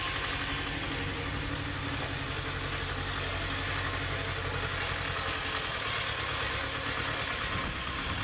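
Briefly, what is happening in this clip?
1980 Ford 1200 compact tractor's three-cylinder diesel engine running steadily while it plows snow with a front blade. Its engine speed shifts up and down a few times.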